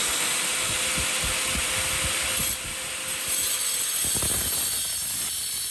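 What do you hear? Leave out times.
A handheld power grinder working the cast aluminum-bronze knife in a vise. After a sharp knock, the motor spins up with a rising whine, and a loud grinding noise follows.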